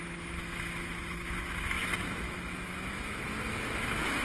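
Motorboat under way: a low engine hum under a steady rush of wind and water noise, the hum creeping up in pitch a little about two and a half seconds in.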